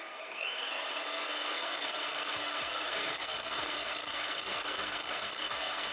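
Electric hand mixer beating cream cheese and sugar in a glass bowl, its motor whine stepping up in pitch about half a second in as it speeds up. A soft rhythmic knocking, about three a second, runs under the whine from about two and a half seconds in.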